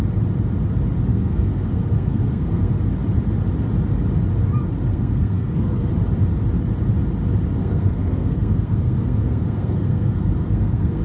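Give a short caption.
Steady low rumble of an Airbus A320's IAE V2500 engines and the airflow, heard inside the passenger cabin in flight. Faint steady tones sit above the rumble.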